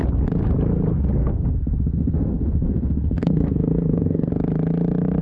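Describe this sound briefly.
Suzuki DR-Z400S single-cylinder four-stroke running through an MRD Z-Pro exhaust with the baffle removed, under way on the road.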